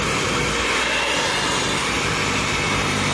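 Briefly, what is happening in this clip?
Electric mixer running steadily.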